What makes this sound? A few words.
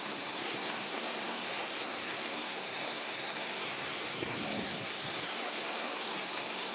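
waterfall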